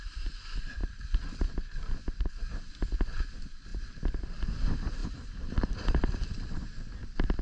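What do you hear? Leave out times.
Skis sliding and scraping over packed snow on a piste, with wind rumbling on the microphone.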